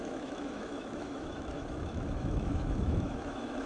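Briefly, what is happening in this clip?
Electric motor of a kit-built eBike humming steadily while riding, over tyre and trail noise.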